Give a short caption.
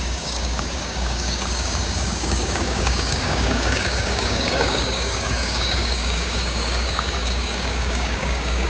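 Märklin HO model passenger train running on its track: a steady whirring rush of small wheels and motor.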